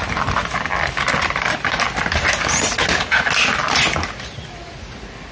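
Plastic packaging and a cardboard toy box being handled and pulled apart: irregular crinkling and crackling, loudest about three and a half seconds in, dying away after about four seconds.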